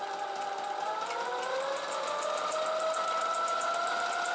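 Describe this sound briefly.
A 12 V, 100 W Unitemotor MY6812 DC motor driving a sewing machine by belt as its speed is raised.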